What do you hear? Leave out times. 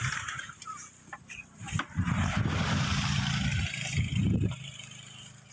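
Motor scooter engine running with a low rumble.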